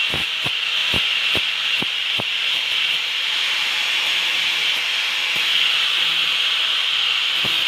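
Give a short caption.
Electric angle grinder running with a steady high hiss as its disc works the steel of a machete blade.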